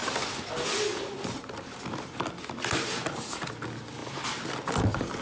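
Hands handling and turning a cardboard Echo Show 5 box: fingers brushing and rubbing on the cardboard, with a few light taps and knocks, the sharpest about two and a half seconds in.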